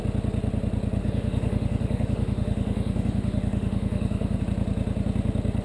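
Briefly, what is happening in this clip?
ATV engine running steadily at idle, heard from the handlebars.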